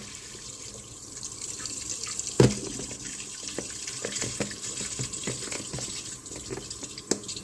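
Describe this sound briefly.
Kitchen tap running into a stainless steel bowl in the sink.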